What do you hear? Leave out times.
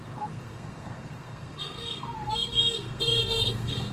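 Road traffic.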